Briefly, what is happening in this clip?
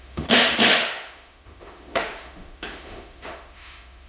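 Pneumatic staple gun firing staples into hard underlayment over a subfloor, each shot a sharp clack.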